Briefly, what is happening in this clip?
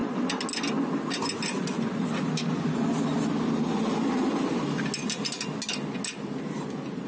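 Steel spanners clicking and clinking against the nuts of a car's stabilizer link as they are worked by hand, in irregular clusters, over a steady low hum.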